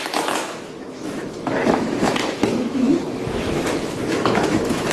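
Cardboard and paper packaging being torn and rustled open by hand: an uneven run of crackles, rips and scrapes.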